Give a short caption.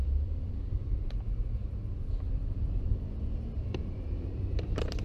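Steady low rumble on a helmet-mounted camera's microphone.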